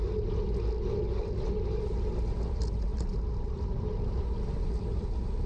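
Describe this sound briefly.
Heavy wind buffeting on a bicycle-mounted action camera's microphone at racing speed, about 25 mph, with road-bike tyre noise on asphalt underneath.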